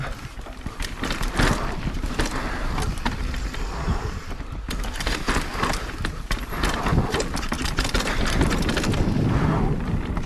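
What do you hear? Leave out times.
Propain Spindrift enduro mountain bike descending a rough natural forest trail: tyres rolling over dirt and roots, with a rapid, irregular clatter of knocks from the bike and a steady low rumble of wind on the microphone.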